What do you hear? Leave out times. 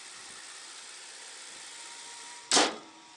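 A steady hiss.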